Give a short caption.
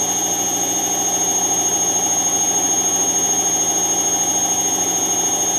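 Bosch Maxx 6 washing machine's drum spinning at high speed: a steady, high-pitched motor whine over a lower hum, holding at one speed throughout.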